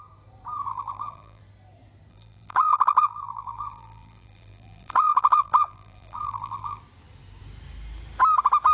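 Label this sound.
zebra dove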